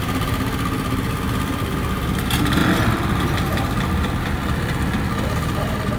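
Boat engine running with a steady low drone, a brief louder burst about two and a half seconds in.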